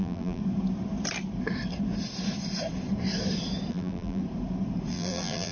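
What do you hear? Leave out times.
A person breathing hard through the mouth.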